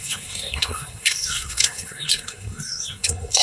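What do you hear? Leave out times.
Small birds chirping in short, quick calls, over sharp clicks and crunches from chewing crispy-skinned fried duck.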